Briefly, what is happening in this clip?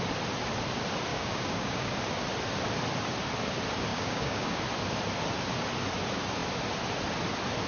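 Steady rushing of a rocky river: an even, unbroken hiss of flowing water.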